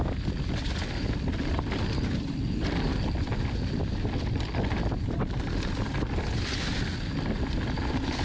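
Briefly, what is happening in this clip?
Wind rushing over the camera microphone and knobby tyres rolling over dirt singletrack during a fast mountain bike descent, with scattered small clicks and rattles from the bike.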